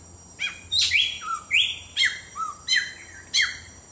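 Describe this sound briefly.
A drongo calling over and over: a varied string of short notes and sharp clicks, many of them quick upward or downward sweeps.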